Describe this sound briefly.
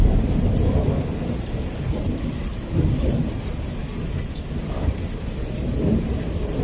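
Rain hissing steadily.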